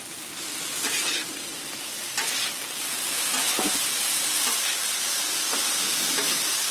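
Wet diced potatoes sizzling in oil on a hot Blackstone flat-top griddle, with a spatula scraping and clicking on the griddle top as they are turned. The sizzle grows louder about two and a half seconds in.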